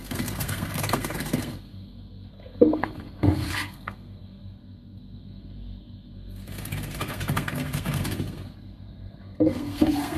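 Curds and whey poured from a metal cezve into a cloth straining bag, splashing for about two seconds, twice. After each pour the cezve clanks and scrapes against the stainless steel pot as it scoops up more.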